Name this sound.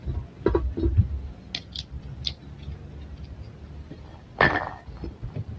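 pea pods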